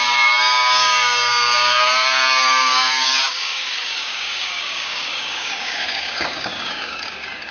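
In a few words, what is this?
angle grinder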